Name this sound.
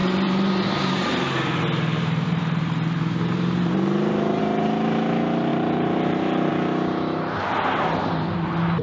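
car engine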